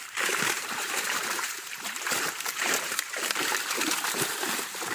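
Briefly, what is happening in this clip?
Many fish thrashing in the water of a net drawn tight: continuous churning splashing with irregular louder bursts.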